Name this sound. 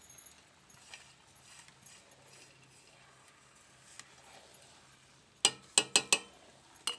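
stirring pan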